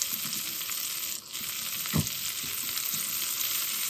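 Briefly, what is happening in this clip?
Food sizzling and frying in hot oil in a non-stick wok, stirred with a spatula, heard in several stretches broken by cuts.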